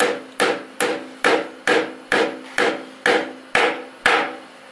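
Ten hammer blows, about two a second, driving the upper steel bearing race into a motorcycle's steering-head neck, each blow ringing after the strike.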